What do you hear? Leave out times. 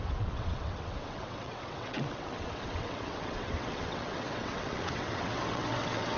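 Car engine running and tyres rolling as a vintage-style convertible drives up.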